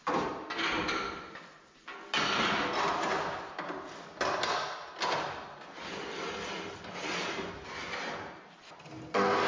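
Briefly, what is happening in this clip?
Steel tubing scraping and knocking as it is slid along a rack.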